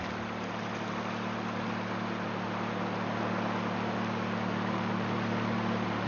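Motor boat engine running steadily at sea, a low even hum over a wash of water and wind noise, growing slightly louder.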